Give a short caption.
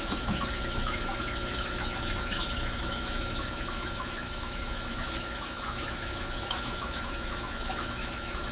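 Aquarium filtration running: a steady wash of bubbling, splashing water with a low hum and a thin steady whine.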